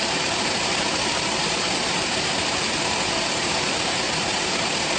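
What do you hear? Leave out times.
Band sawmill running steadily, a loud, dense mechanical noise from its drive and band blade.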